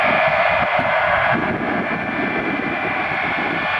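Boeing 707's four jet engines running steadily as the airliner taxis, a continuous rush with a high whine riding on it.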